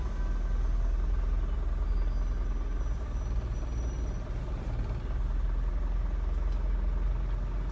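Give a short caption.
Inside a driving-test truck's cab.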